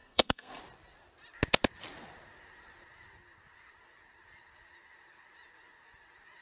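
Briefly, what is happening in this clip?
Shotgun volley.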